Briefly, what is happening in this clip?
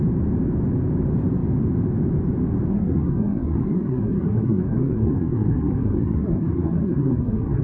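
Steady cabin noise inside a Boeing 737 MAX 8 airliner in flight: a deep, even rumble of airflow and CFM LEAP-1B turbofan engines, with a faint steady whine above it.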